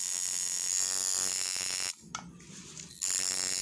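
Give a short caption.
Coil tattoo machine buzzing as it lines a tattoo into skin, running in bursts.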